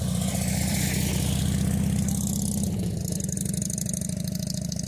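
Touring motorcycle's engine passing close by at low speed, a deep pulsing engine note that grows to its loudest about two seconds in and then slowly fades as it moves away.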